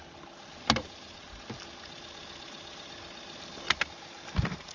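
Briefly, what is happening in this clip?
A handful of sharp knocks and clicks from gear being handled on a fishing boat's deck.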